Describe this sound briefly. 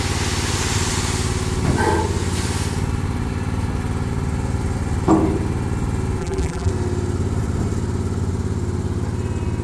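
A vehicle engine running steadily with a low, even hum.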